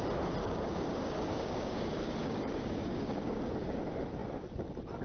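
Wind buffeting a camera microphone on a moving electric scooter, a steady rush that eases about four and a half seconds in.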